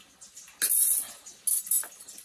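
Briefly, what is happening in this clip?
Irregular light clicks and knocks of small hard objects being handled.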